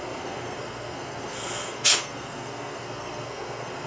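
Fingers rubbing residue off a metal pen part: a single short, scraping hiss about two seconds in, over a steady low room hum.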